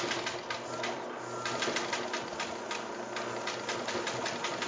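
1951–52 Singer 16-188 industrial walking-foot sewing machine stitching through layered denim, running in a fast, even clatter of stitches.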